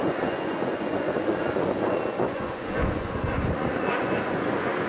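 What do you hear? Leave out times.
Jet engines of twin-engine airliners climbing out after takeoff, passing overhead: a loud, steady rush of engine noise with a high whine that slowly falls in pitch.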